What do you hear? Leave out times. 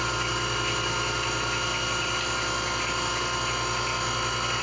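Taft-Peirce surface grinder running, its wheel spindle and motor giving a steady hum with several fixed tones while the wheel is lowered to touch off on the vise jaws.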